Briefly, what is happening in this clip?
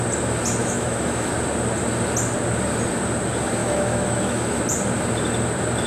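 Insects trilling steadily at a high pitch.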